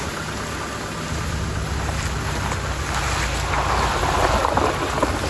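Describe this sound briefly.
A vehicle's tyres rolling slowly through muddy puddles on a dirt track, water and mud splashing and spattering over the low rumble of the engine.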